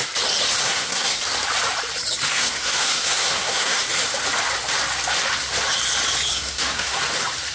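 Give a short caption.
Water trickling and splashing unevenly, with frequent short irregular splashes.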